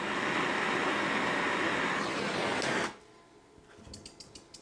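Metal lathe running with a steady hiss as a piston is polished to fit the cylinder, cutting off suddenly about three seconds in. Then faint light clicks as the Manson hot-air engine's flywheel is flicked by hand.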